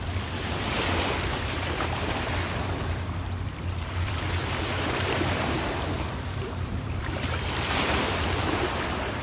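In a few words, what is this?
lake waves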